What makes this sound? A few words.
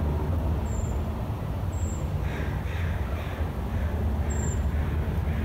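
bird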